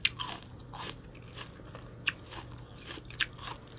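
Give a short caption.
Close-miked biting and chewing of a crisp red apple.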